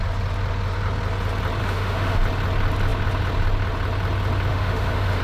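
Chevrolet pickup plow truck's engine idling steadily.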